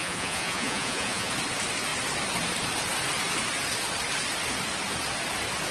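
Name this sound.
stream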